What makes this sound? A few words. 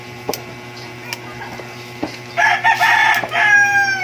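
rooster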